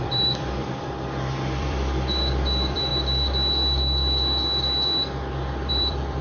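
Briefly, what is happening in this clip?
Induction cooktop's touch-control panel beeping as its timer is set.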